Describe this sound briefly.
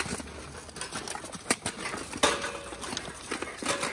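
Steel armor in an armored-combat melee: irregular clanks and knocks of plate and weapons striking, with metal fence panels rattling as fighters are pressed against them.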